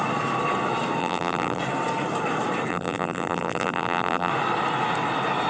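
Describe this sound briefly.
Liftoff noise of SpaceX's Starship on its Super Heavy booster's 33 Raptor engines: a steady, unbroken roar, heard through a TV speaker.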